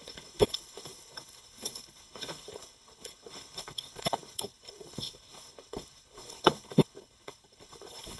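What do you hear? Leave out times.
Irregular light clicks, taps and scrapes of a socket ratchet and extension being handled and worked against engine parts, with clothing rustling close by; a few sharper knocks stand out.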